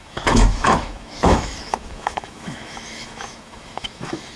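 Two loud knocks about a second apart, then a few lighter clicks and rustles, as a door is pushed open and things on a desk are handled.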